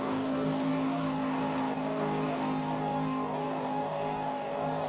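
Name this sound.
truck engine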